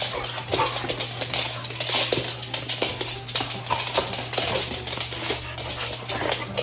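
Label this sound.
dogs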